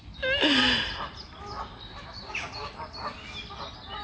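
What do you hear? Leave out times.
Birds chirping and calling throughout.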